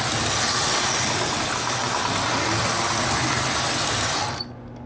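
Lionel USS 8350 switcher locomotive running around O-27 tinplate track: an electric motor whirring and wheels rattling on the rails, with a faint steady hum underneath. The noise stops abruptly about four and a half seconds in.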